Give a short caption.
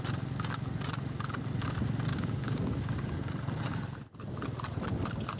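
Horses' hooves clip-clopping on a paved road at a walk, several horses together, close to the microphone, over a steady low rumble.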